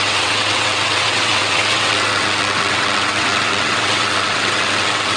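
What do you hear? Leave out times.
Briggs & Stratton flathead single-cylinder lawnmower engine running steadily at its governed speed, warmed up.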